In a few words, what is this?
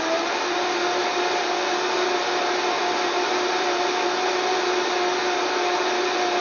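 blender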